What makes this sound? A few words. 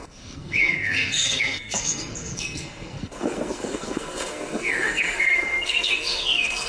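bird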